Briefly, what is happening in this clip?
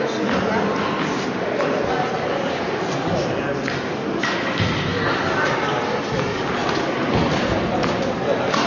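Tennis balls being hit with rackets and bouncing on an indoor court: irregular sharp pings and thuds echoing in a large hall, over a constant murmur of voices.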